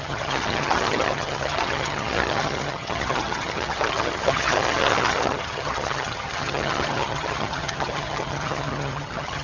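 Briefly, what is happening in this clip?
Small waves lapping and splashing against shoreline rocks.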